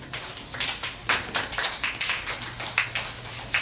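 Scattered clapping from a few people in an audience, an irregular run of sharp claps.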